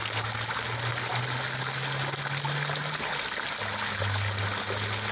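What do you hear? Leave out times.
Steady trickle of running water.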